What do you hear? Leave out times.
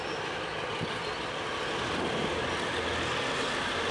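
Class 52 'Western' diesel-hydraulic locomotive, with its twin Maybach engines, working under power as it pulls out with a train, putting up exhaust smoke.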